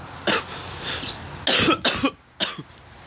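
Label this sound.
cough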